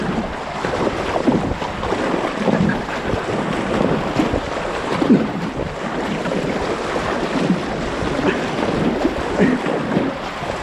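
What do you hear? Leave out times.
Inflatable kayak paddled at full speed: water splashing and gurgling along the hull and off the paddle blades, with wind noise on the camera microphone.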